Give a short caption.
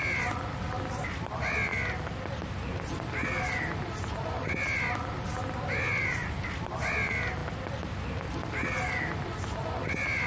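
A donkey braying: a long run of quick, rasping hee-haw notes that slow and fall in pitch.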